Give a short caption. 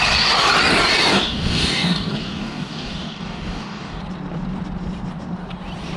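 Arrma Mojave RC desert truck running across a grass field.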